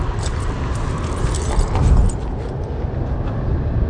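Road traffic and wind rumble, with a few light metallic clicks and jingles scattered through.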